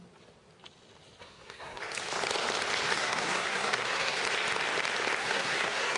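The last notes of a concert harp ringing out and stopping, a moment of quiet with a few scattered claps, then an audience breaking into steady applause about two seconds in.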